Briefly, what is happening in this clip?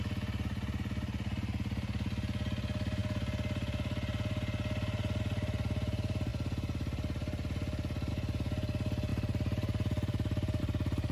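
Honda CRF250L's single-cylinder four-stroke engine idling steadily through a Yoshimura aftermarket exhaust.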